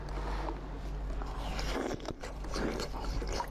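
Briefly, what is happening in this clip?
Close-miked biting and chewing of frozen basil-seed ice.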